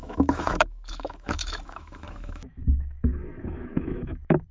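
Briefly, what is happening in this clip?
Underwater sound picked up by a camera in the water as swimbait lures are pulled past.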